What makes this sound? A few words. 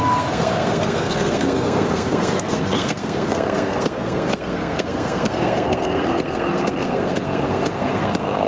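fish scaler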